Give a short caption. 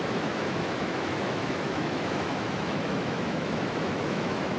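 Ocean surf breaking and washing ashore as a steady, unbroken rush of water.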